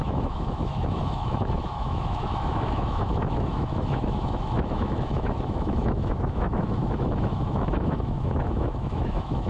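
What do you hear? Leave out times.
Steady wind rushing over the microphone of a camera on a road bike riding at about 20 mph, with road noise beneath.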